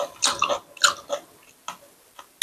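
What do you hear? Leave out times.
Close-miked chewing and mouth smacks of someone eating spicy papaya salad with salmon, many short irregular wet clicks.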